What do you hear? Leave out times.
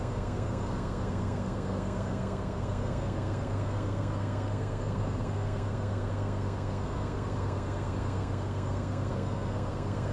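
Cirrus SR22's six-cylinder piston engine and propeller droning steadily, heard inside the cockpit.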